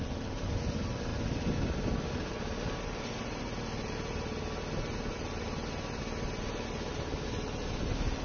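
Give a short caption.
A boat's engine idling steadily.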